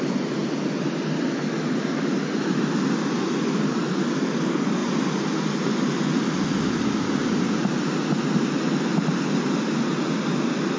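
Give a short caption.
Steady rush of water pouring through a small dam spillway.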